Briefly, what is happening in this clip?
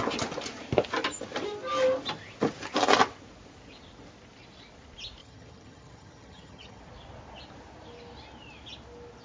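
John Deere 14SZ walk-behind mower's small primer-start engine running on its freshly cleaned carburetor.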